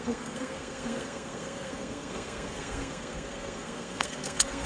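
Honey bees buzzing steadily over an open hive, a colony on its frames of comb. A few light clicks near the end, from the hive tool working against the wooden frames.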